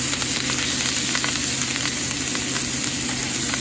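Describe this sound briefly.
Chicken leg quarters sizzling steadily in butter in a frying pan, with a couple of sharp pops of spitting fat.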